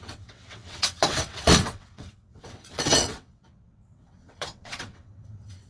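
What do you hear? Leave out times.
Objects being handled and moved about while sorting in a small shed.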